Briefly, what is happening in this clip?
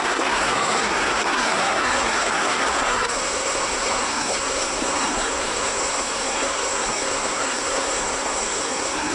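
Shallow river water flowing.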